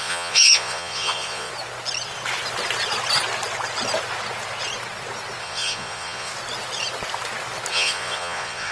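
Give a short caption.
Harbour water lapping around moored fishing boats, with birds calling over it. High twittering chirps come first.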